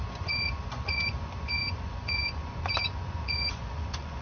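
DJI FPV remote controller in binding mode, giving short high-pitched beeps that repeat evenly a little under twice a second while it searches for the air unit. A couple of faint clicks come about three seconds in.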